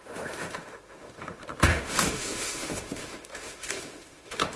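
Cardboard boxes being handled: an inner box pulled out of a larger shipping carton, with cardboard scraping and rustling and a sharp knock about two seconds in, another smaller knock near the end.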